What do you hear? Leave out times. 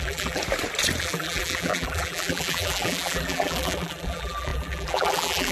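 Creek water running.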